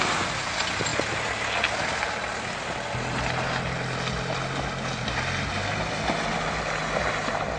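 Isuzu Bighorn SUV's engine pulling steadily as it drives through mud. The engine note steps up about three seconds in and drops back about two and a half seconds later.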